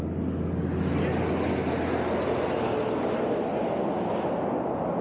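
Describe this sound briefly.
Heavy truck pulling two trailers passing on the highway: its tyre and engine noise swells as it approaches and is loudest as it goes by close to the microphone.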